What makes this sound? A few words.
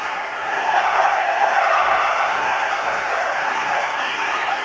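crowd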